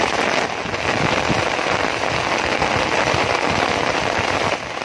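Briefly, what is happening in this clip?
Heavy rain falling steadily, an even hiss of drops on the ground and roofs.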